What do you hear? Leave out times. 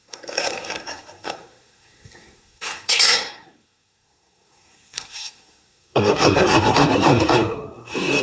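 Handsaw cutting across a wooden block in quick back-and-forth strokes.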